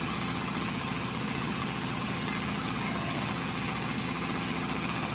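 Jiangdong ZH1135 37 HP single-cylinder diesel engine of a generator set running steadily, with a rapid, even beat of firing strokes.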